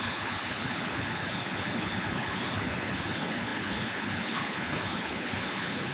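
A steady, loud, even roar with no clear tone and no breaks.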